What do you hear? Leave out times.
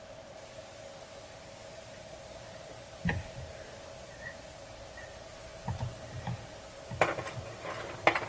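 Small clicks and taps from hands and tools working a fly at a fly-tying vise, scattered and sparse.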